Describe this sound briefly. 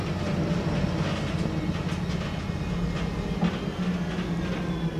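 Cabin sound of a VDL SB200 single-deck bus with its engine running.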